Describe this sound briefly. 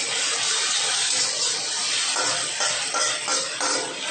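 Metal spatula scraping and clinking irregularly against an aluminium kadai as onions and ginger-garlic paste are stirred, over a steady sizzle of frying.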